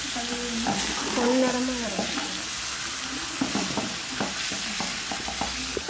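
Metal spatula stirring and scraping chicken pieces around a large metal pan while the masala sizzles as it fries. The spatula clicks against the pan several times. The cook is mixing the masala into the chicken.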